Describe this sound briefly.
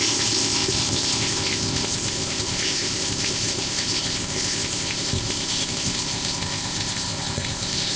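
Battered chicken pieces frying in hot oil in a stainless steel pan: a steady sizzle.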